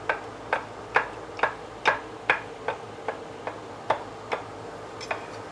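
Kitchen knife chopping soft red pepper strips on a wooden cutting board: a steady run of sharp knocks, about two and a half a second, that stops about four and a half seconds in, with one last chop shortly after.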